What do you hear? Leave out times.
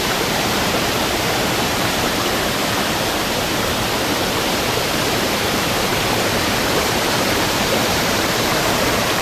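Waterfall pouring down a rock face and splashing into a pool: a steady rush of falling water.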